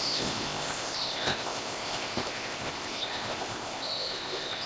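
Steady rush of a small stream's running water, with a few faint high bird calls.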